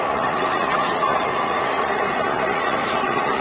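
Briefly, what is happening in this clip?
Steady, loud background din of a busy trade-show hall, an even wash of noise with no single clear sound standing out.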